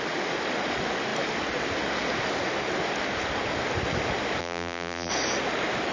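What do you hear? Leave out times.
River water rushing steadily over stones in a shallow rocky stretch.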